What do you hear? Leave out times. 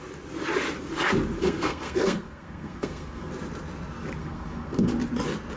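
Steel trowel scraping and scooping cement adhesive mortar out of a tub and spreading it along a board's edge: several scrapes.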